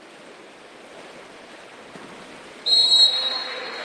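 Echoing indoor-pool ambience with water splashing from swimming water polo players, then about three seconds in a water polo referee's whistle gives one long, high blast, the loudest sound.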